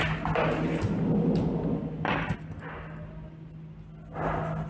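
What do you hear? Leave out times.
Hands handling coloured pencils and paper cards on a tabletop.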